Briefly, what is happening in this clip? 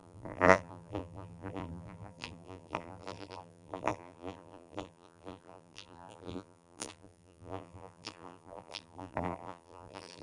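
Close-up chewing and crunching of a Thai mixed seafood salad (tam thale ruam) with sweet corn, squid and shrimp: irregular wet bites and crunches.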